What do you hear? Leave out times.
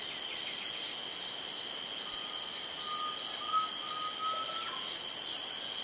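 Rainforest ambience.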